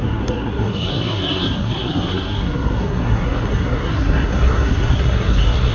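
Road traffic noise: a steady low rumble of passing engines and vehicles, with a brief high tone about a second in.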